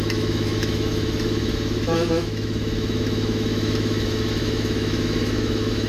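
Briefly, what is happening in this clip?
Peterbilt 359's Caterpillar 3406 diesel pulling steadily under the load of a 23-tonne steam engine, heard from the trailer behind the cab.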